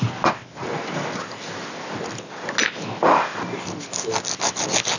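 Kitchen work sounds: a few scattered knocks of cookware, the loudest a little after three seconds in with a short ring, then a quick run of knife strokes on a wooden cutting board as artichokes are cut.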